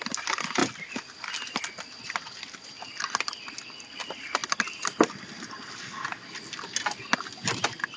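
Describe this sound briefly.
Several raccoons feeding at a tray: many irregular faint clicks, crunches and scrabbling scrapes as they eat and move about on the feeder.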